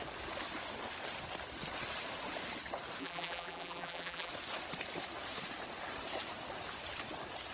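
Footsteps splashing steadily through shallow water, sneakers kicking up spray with each stride.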